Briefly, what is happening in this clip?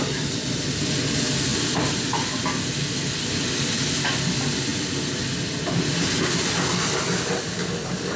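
Food sizzling and frying in a wok and pan over high gas flames, with a steady hiss.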